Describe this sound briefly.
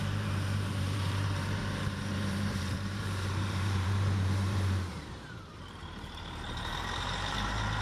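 Caterpillar 3406 six-cylinder diesel engine of a Steiger Panther III 4WD tractor running under way, a steady low engine note.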